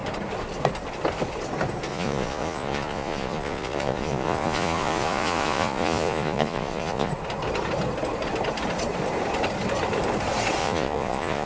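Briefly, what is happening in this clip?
Steam locomotive Spreewald rolling slowly while shunting, its wheels clicking and clattering over rail joints and points under a steady running noise.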